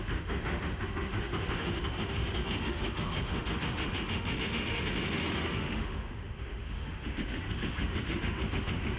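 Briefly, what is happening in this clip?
Steam locomotive working hard at the head of a freight train, its chimney exhaust beating rapidly.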